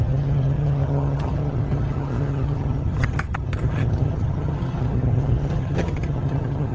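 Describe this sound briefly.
Car engine and road noise heard inside the cabin while driving. The engine note rises and drops back several times as the car accelerates and changes gear.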